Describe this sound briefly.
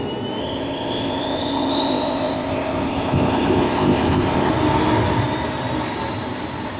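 Xicoy 195 RC jet turbine running.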